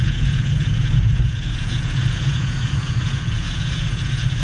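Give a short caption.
Steady low rumble of a car driving along a city street, a mix of engine and tyre-on-road noise.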